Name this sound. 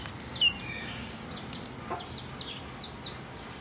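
chick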